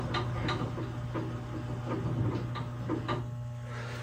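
SawStop PCS table saw's blade-height mechanism being cranked to raise the blade: a few faint, irregular mechanical clicks and ticks over a steady low hum.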